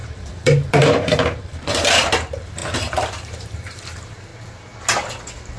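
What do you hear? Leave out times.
Eating sounds from a shared meal on the floor: flatbread being torn and food scooped from a plate, with scattered short rustles and light clatter.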